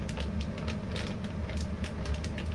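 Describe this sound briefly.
Plastic packaging pouch crinkling and crackling irregularly as gloved hands tear it open, over a steady low hum.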